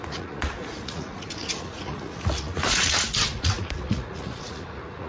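A single tap, then a cluster of soft thumps and sharp taps about two and a half to four seconds in, over a steady low room hum.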